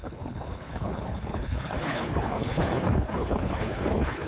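Jet airliner engines, a loud rushing noise that builds over the first two seconds and then holds.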